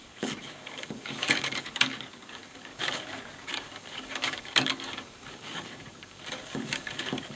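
Rattan-core cane strands scraping, rustling and clicking against the upright cane stakes as they are woven by hand in a three-rod wale. The sound comes as short, irregular clicks and rubs.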